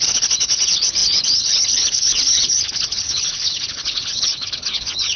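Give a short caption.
Bird-lure recording of many small birds chirping together, mixed with the chattering of fighting Eurasian tree sparrows.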